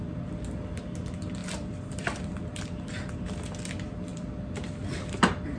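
Scattered light clicks and taps from things being handled on a kitchen counter, with one sharper click about five seconds in, over a steady low hum.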